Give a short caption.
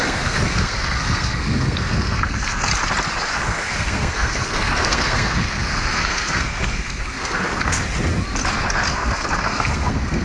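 Wind buffeting the microphone of a downhill mountain bike's helmet camera at speed, over the rumble of knobby tyres on a dirt trail and the bike rattling across bumps.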